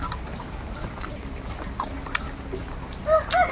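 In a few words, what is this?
rooster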